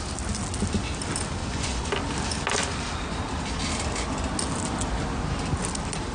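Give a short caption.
Small pebbles clicking and rattling against each other in a palm and against the mug as they are picked out and pressed in around succulents as a top dressing. Scattered light clicks, a few sharper ones, with a couple of soft dull bumps.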